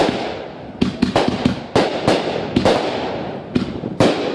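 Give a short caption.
Fireworks going off.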